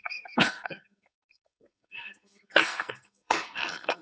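Men laughing in short, separate bursts with silent gaps between them, over a video call.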